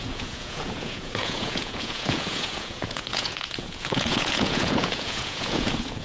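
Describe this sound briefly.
A granola bar's wrapper crinkling and crackling as it is handled: scattered sharp crackles.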